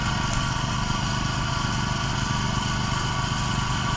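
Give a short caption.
Small gasoline engine of a line-striping machine running steadily at idle. A few short papery rustles come over it as masking paper is handled and pressed down.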